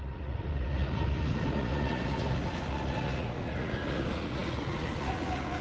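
Boeing 777's twin jet engines at takeoff power as the airliner climbs out: a loud, steady rush with a high whine that falls slightly in pitch as it passes. The sound cuts off suddenly near the end.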